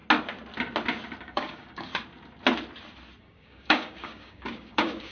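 Chopsticks knocking and clicking against a stainless steel pot as raw veal is turned and mixed in its marinade: about ten irregular sharp knocks, with soft wet rustling between them.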